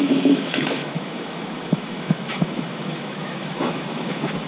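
Insects trilling steadily in a high, even tone. Over it come rustling and a few light knocks from handling the PVC pipe, the sharpest about two seconds in.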